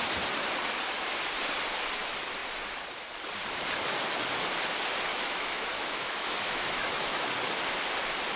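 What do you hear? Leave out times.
Ocean surf washing over rocks.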